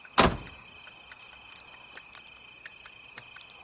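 A single loud door slam about half a second in, a door of the 1975 VW bus camper being shut, with a short ringing tail.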